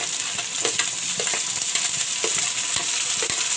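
Chopped onion and green chillies sizzling as they go into hot oil in a steel kadhai for a tadka, a steady hiss with scattered light clicks of steel against the pan.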